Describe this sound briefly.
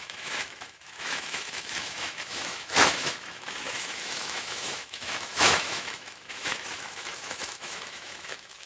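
Black plastic trash bag crinkling and rustling as it is handled.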